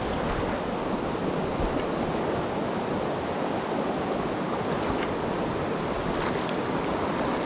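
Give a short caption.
Mountain creek water rushing steadily over rocks.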